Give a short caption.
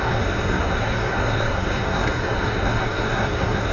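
Steady low hum and hiss of room and computer noise.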